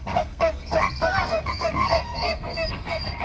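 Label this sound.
birds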